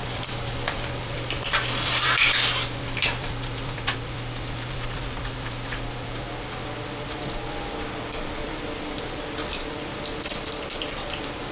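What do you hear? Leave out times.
Close-up handling of a steel Rolex 16000 watch case on a plastic bag: small clicks, taps and plastic crinkling as the case is turned and lifted off its movement.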